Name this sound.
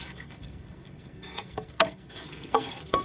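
wood knocking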